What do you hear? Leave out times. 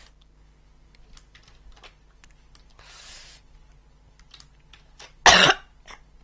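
Scattered computer mouse clicks and a few soft breathy hisses close to the microphone.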